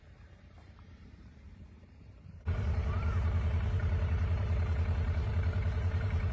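Narrowboat engine running: at first only a faint low rumble, then about two and a half seconds in it becomes abruptly loud, a steady, rapid, even beat close to the microphone.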